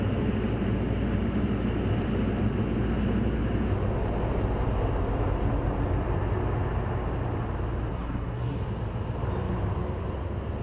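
Large tour coach's engine running as the bus pulls away and drives off, a steady low engine sound with road noise that eases off a little in the second half.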